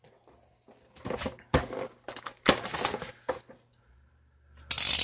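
Packaging of a boxed edition being opened and handled by hand: irregular bursts of rustling and scraping, the loudest near the end.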